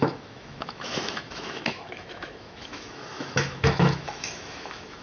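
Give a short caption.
Irregular clicks, knocks and rattles of a Viper Tech gas-blowback airsoft rifle being taken apart by hand, as its plastic handguard is worked off the barrel and gas tube. A few louder knocks stand out.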